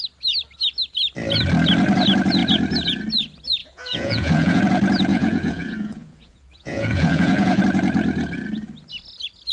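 Chicks peeping in quick, falling chirps, then three loud, raspy monitor lizard hisses of about two seconds each, with short gaps between them and the chick peeps carrying on underneath. It is a lure recording meant to draw monitor lizards.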